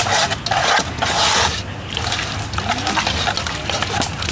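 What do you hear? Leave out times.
Hands kneading and rubbing marinade into whole raw chickens in a metal pot: irregular wet squelching and slapping of the meat, with occasional sharp knocks against the pot.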